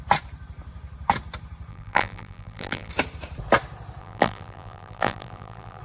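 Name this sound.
chopping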